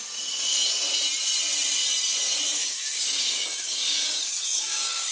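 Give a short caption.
Angle grinder with a cutting disc slicing through a thin steel tank shell.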